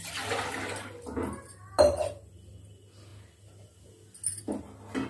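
A glass of water poured from a steel tumbler into a steel pan, splashing for about two seconds, followed by a single sharp metal clink and then a few faint taps near the end.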